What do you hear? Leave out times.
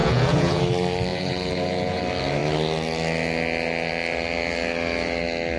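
Racing automatic (CVT) scooters passing one after another at full throttle, each engine note rising as it approaches and dropping away as it goes by, about six passes in all.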